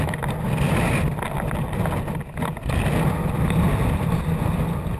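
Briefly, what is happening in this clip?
Gale-force wind gusts buffeting the camera's microphone: a loud, low, noisy rush that swells and dips with each gust.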